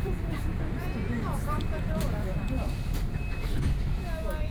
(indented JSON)
{
  "title": "München-Flughafen, Germany - S-Bahn Munich",
  "date": "2014-05-06 20:23:00",
  "description": "S Bahn Munchen, In the station platform, Into the compartment",
  "latitude": "48.35",
  "longitude": "11.79",
  "altitude": "451",
  "timezone": "Europe/Berlin"
}